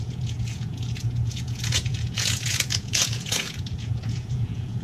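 A wrapper being torn and crinkled off a small pack of game cards, in scattered rustles with a cluster of louder crinkles from about two to three and a half seconds in.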